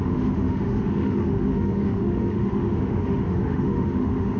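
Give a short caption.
Steady drone inside the cabin of a Boeing 737 MAX 8 standing at the gate, a low rumble with several steady hums from the aircraft's air and power systems.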